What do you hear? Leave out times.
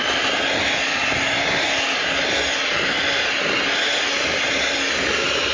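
Hamilton Beach electric hand mixer running on high, its beaters whipping cream cheese and salsa in a bowl.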